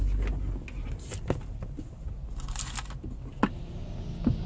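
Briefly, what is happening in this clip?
Clicks and rustling from a handheld camera being moved about inside a car's cabin, over a low steady rumble.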